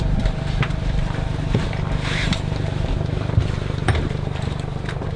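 Steady cabin drone of a twin-turboprop aircraft's engines and propellers, with scattered sharp clicks and clinks of parachute harness gear being handled.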